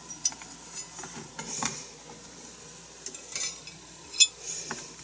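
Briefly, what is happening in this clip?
Kitchen knife cutting a carrot into thin strips on a plastic cutting board.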